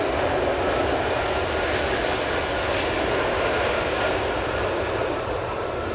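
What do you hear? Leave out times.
Boeing 767-300 jet engines running loud as the airliner rolls out along the runway after touchdown.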